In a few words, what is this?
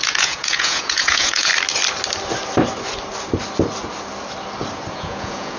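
spray gun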